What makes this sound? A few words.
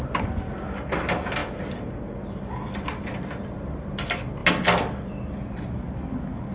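bird wings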